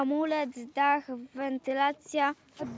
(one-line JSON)
{"title": "Wyspa Sobieszewska, Gdańsk, Poland - Wyspa Gra !", "date": "2015-10-02 10:11:00", "description": "Nagranie zrealizowane przez Kamilę Staśko-Mazur podczas warsztatów w Szkole nr.25. Projekt Ucho w Wodzie", "latitude": "54.34", "longitude": "18.91", "altitude": "2", "timezone": "Europe/Warsaw"}